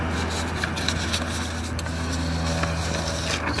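A steady low hum with a few faint clicks and light handling noise.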